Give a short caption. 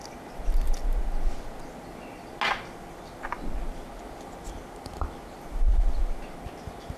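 Small plastic craft containers handled and shaken over a plastic tray: a few dull bumps and light taps.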